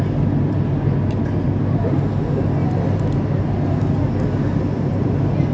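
Food court background din: a steady low hum with indistinct chatter from other diners, and a few faint clicks of cutlery against bowls.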